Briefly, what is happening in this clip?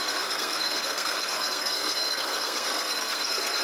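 Kearney & Trecker horizontal milling machine running a face mill under power feed, taking a 50-thousandths roughing cut across a cast iron straight edge casting. Steady cutting noise with a constant high whine.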